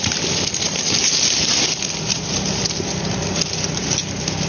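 Rustling and crackling handling noise, with many small snaps and clicks.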